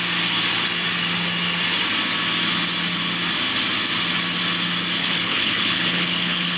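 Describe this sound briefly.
A down-the-hole drill rig running steadily as it drills into rock, heard from inside the rig's cab.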